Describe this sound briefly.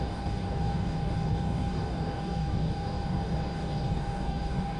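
Helicopter cabin noise: a steady low drone from the rotor and engine.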